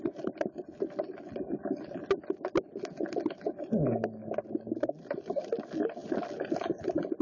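Muffled underwater sound picked up by a snorkeler's phone: a steady low water rush with many irregular sharp clicks and crackles. About three and a half seconds in, a short low hum drops in pitch and then holds for about a second.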